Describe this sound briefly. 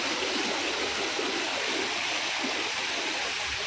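Small stream splashing and gurgling steadily down a cascade between mossy rocks.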